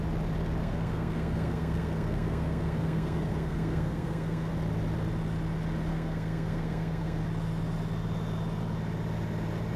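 Light aircraft's piston engine and propeller at full throttle on the takeoff roll: a steady, loud drone with a strong low hum.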